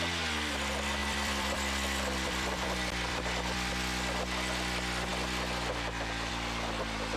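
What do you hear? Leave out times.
Bajaj Pulsar NS200's single-cylinder engine held at high revs in a stationary burnout, the rear tyre spinning on gravel.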